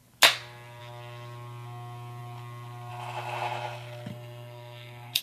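Corded electric hair clippers switched on with a click about half a second in, buzzing steadily and a little louder in the middle, then switched off with a click near the end.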